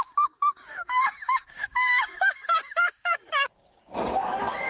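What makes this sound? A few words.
laughter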